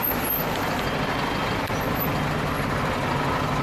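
Steady rumble of a large vehicle's engine and road noise, with one short click about two seconds in.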